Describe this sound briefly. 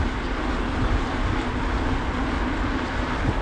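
Steady rumbling road noise of a bicycle ride on a city street: wind on the microphone and tyres on asphalt, with car traffic in the background.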